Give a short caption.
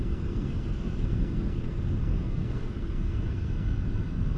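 Motorcycle on the move: a steady rush of wind over the microphone with the engine's even hum underneath.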